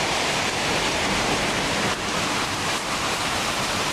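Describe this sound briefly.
Heavy rain falling in a steady downpour, with wind gusting.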